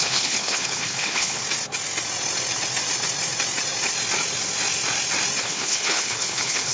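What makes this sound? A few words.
spray can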